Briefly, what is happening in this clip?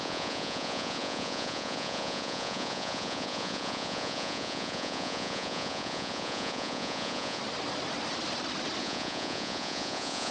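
Swollen brown floodwater after heavy rain rushing and churning through a canal in rapids, a steady loud rushing.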